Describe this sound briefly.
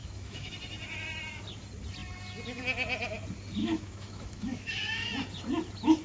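Billy goat bleating: a string of wavering, quavering calls.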